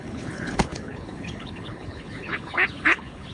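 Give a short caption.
Mallard ducklings peeping over a steady background hiss.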